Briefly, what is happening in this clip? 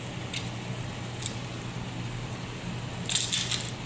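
Handheld metal garlic press being squeezed on garlic cloves, its hinge and handles giving short metallic clicks and rattles. There are two single clicks early on.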